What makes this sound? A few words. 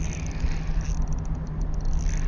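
boat motor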